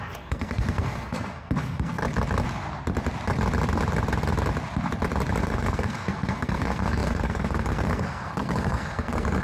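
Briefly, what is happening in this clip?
Blank gunfire in rapid, overlapping bursts: machine guns rattling continuously, with single rifle shots among them.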